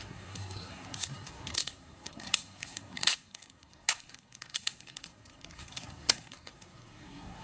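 Clear plastic wrap crinkling and crackling as fingers pick at it and peel it off a flat package, with irregular crackles and a few sharper snaps.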